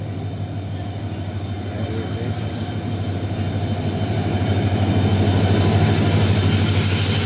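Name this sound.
train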